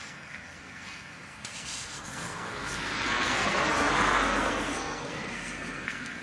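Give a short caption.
A vehicle passing on the street.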